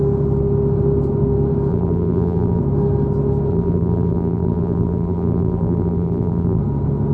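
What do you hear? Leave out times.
Cabin noise inside a British Rail Class 180 diesel multiple unit running at speed: the steady drone of its underfloor diesel engines and transmission over the rumble of wheels on rail.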